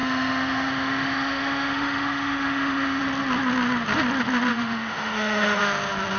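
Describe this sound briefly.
Turbocharged Saker sports car's engine at racing speed, heard from inside the cockpit.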